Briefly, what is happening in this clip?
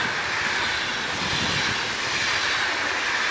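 Long electric-hauled passenger train of ÖBB coaches passing close at speed: a steady rumble with a rhythmic clatter of coach wheels over the rails.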